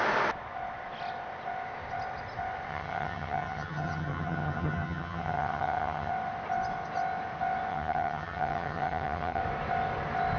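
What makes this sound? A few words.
train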